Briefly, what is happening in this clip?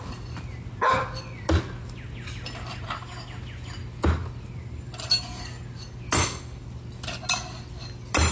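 Steel throwing knives thrown one after another into a target board.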